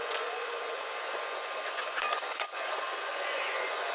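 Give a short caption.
A few sharp plastic clicks.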